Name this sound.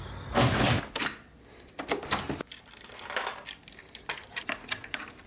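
car horn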